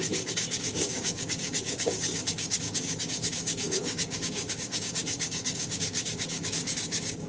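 A small part being rubbed down by hand with rapid, even back-and-forth scratchy strokes, which stop near the end.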